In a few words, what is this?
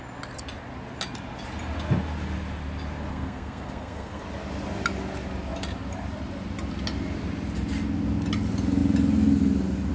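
vehicle engine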